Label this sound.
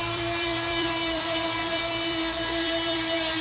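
power sander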